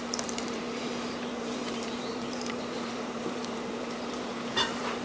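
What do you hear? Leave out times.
Soft scattered scrapes and taps of a spatula against a mixing bowl and a plate as a wet batter is poured in and folded into dry ingredients.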